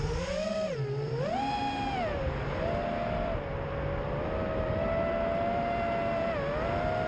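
Brushless motors and propellers of a 3D-printed Birdbone Helium 210-size FPV quadcopter, heard from its onboard camera, whining at a pitch that rises and falls with the throttle. The pitch climbs, dips about half a second in and climbs again, holds fairly steady through the middle, then dips again near the end.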